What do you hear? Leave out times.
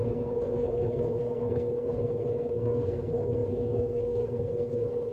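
Steady machine hum at one constant pitch over a low rumble, unchanging throughout, with faint scattered rubbing of a cloth polishing a metal ring.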